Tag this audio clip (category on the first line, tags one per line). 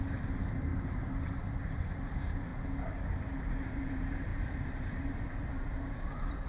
Soundscapes > Nature
data-to-sound
modified-soundscape
sound-installation
alice-holt-forest
Dendrophone
raspberry-pi
weather-data
field-recording
soundscape
artistic-intervention
nature
phenological-recording
natural-soundscape